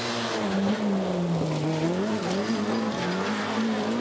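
Rally car engine revving hard through a gravel corner: the pitch sags in the middle as the driver lifts off, then climbs and wavers again as it powers away.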